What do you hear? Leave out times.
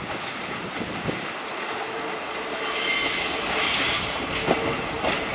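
A diesel railbus rolling over station points, its wheels clicking over rail joints and squealing in high-pitched tones on the turnouts.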